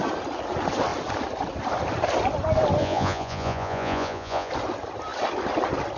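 Shallow river water splashing again and again as bamboo polo fish traps are thrust down into it and people wade through, with sharp splashes every second or so over a steady wash of water noise.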